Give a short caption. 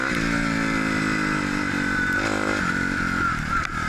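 Suzuki RM-Z250 four-stroke single-cylinder motocross bike engine, heard close up from the handlebars.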